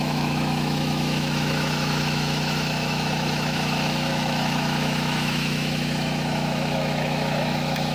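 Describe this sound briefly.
A small engine running steadily at an unchanging pitch.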